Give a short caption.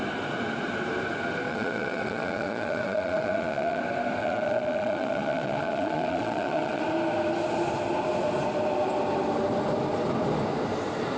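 JR East E233 series electric train pulling out and accelerating. The inverter and traction motors whine and rise in pitch over the steady rumble and clatter of the wheels on the rails.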